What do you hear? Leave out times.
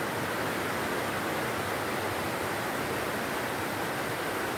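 Heavy tropical rain falling steadily in an unbroken downpour.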